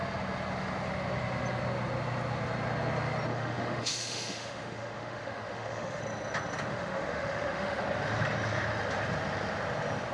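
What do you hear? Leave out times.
A semi truck's diesel engine running as the rig moves slowly.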